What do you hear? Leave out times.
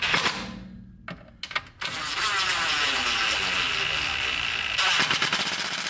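Cordless impact driver running in two bursts.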